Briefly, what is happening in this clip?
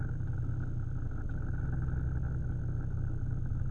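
Boat engine running steadily, a low, even drone that holds constant throughout.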